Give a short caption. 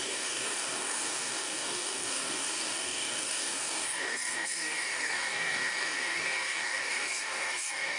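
Jet engine and airflow noise heard inside the cockpit of a MiG-31BM, with its two turbofans, as a steady loud rush.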